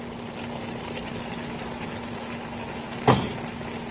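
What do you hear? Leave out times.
Large pan of greens and vegetables simmering with a faint steady sizzle and a low hum.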